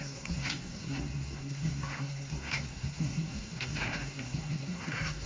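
Electric winch on the front bumper of a Willys jeep running under load as it reels in its rope, a steady low motor hum with irregular clicks and scrapes from the gears and drum.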